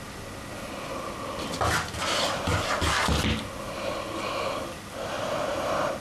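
A kitten pouncing at shadows, its paws knocking and thumping against a wooden cupboard door in a quick cluster of knocks around the middle. Soft breathy noise comes before and after.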